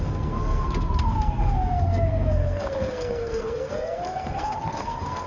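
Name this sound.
siren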